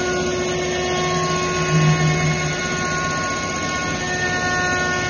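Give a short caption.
High-speed spindle of a 5-axis CNC router running with a steady high whine while it machines a wooden chair part.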